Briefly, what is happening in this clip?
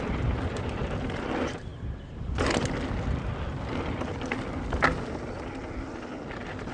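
Specialized Enduro mountain bike ridden down a dirt trail.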